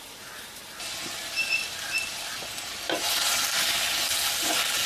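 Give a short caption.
Sliced onions, tomatoes and green chillies frying in a clay pot, sizzling as they are stirred, with knocks and scrapes of the spoon on the pot.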